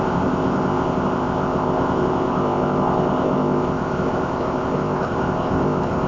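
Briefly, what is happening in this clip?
Steady engine and road noise heard inside a moving car's cabin, a low even rumble with a faint hum running through it.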